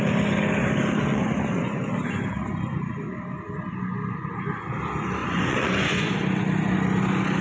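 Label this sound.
motorcycle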